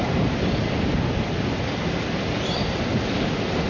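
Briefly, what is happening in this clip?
Steady outdoor background rumble and hiss like wind on a microphone.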